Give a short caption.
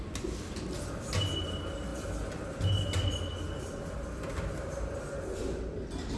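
Inside a Boltshauser elevator car: a few sharp clicks.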